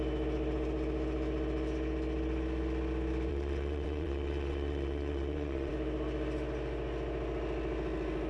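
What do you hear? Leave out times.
The M1070 HET truck's diesel engine running steadily while the truck drives, heard close to its exhaust stack.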